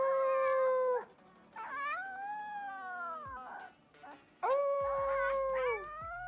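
Husky puppy howling, four drawn-out howls in a row: the first and third held on one pitch, the second and fourth rising and then falling.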